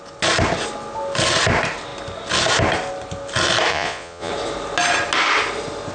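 Chef's knife dicing an onion on a plastic cutting board: a knock of the blade on the board with a short crunchy slice, about once a second.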